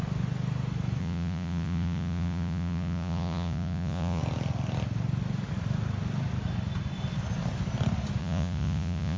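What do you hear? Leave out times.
Motor scooter engines running steadily in a pack of motorbikes riding through city traffic, heard as a continuous low hum from a moving bike, with a couple of brief high-pitched tones.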